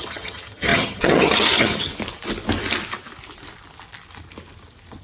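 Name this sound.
slime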